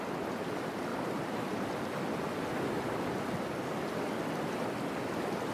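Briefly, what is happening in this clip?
River water rushing over rocks and rapids below a waterfall: a loud, steady, unbroken rush.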